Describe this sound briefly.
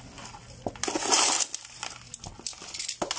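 Clicks, clinks and rustles of freshly caught fish and small crabs being handled in plastic basins.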